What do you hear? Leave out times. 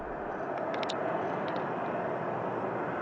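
Steady jet roar of a C-17 Globemaster III's four Pratt & Whitney F117 turbofan engines as the transport taxis after landing.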